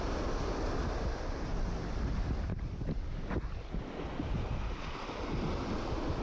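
Small waves breaking and washing up the shore in repeated surges, with strong wind buffeting the microphone as a continuous low rumble.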